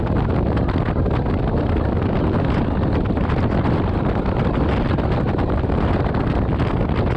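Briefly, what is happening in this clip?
A steady rush of riding wind on the microphone of a moving motorcycle, blended with the motorcycle running underneath.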